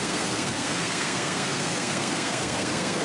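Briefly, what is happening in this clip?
Hurricane-force wind and driving rain: a loud, steady rush of noise with wind buffeting the microphone.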